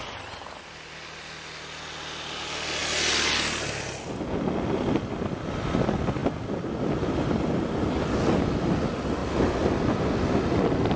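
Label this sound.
wind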